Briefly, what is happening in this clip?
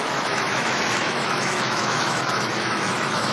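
NASCAR Truck Series race truck V8 engines running, a steady drone with no change in pitch.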